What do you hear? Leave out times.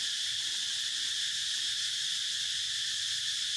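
Steady chorus of insects, high-pitched and even throughout, with no breaks.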